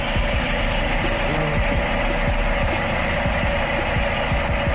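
Mazda 2 (Demio) engine idling steadily, heard from underneath the car, running on freshly changed oil while it is checked for leaks. Irregular low thumps run under the hum.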